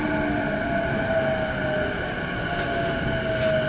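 Electric commuter train slowing into a station, heard from inside the car by the door: steady running noise with a whine that slowly falls in pitch as it brakes.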